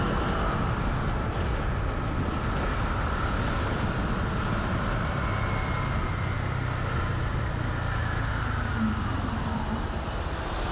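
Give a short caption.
Motorcycle engine running under a steady rush of road and wind noise.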